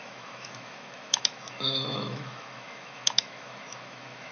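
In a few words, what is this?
computer mouse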